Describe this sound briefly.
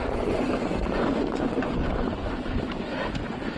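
Mountain bike rolling fast down a dirt singletrack: steady tyre and trail rumble with scattered knocks and rattles from the bike over bumps, and wind on the microphone.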